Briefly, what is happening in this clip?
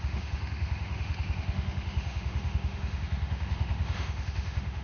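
Engine running steadily with a fast, even thumping beat, unchanged in level throughout.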